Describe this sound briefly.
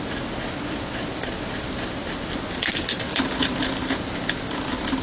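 A rabbit chewing and tearing a sheet of paper.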